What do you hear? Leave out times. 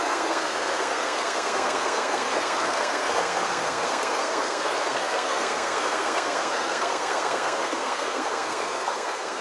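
Shallow stream running over stones.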